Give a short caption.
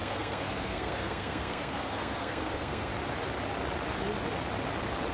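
Heavy rain: the steady, loud hiss of a downpour falling on umbrellas and a plastic tarp close overhead.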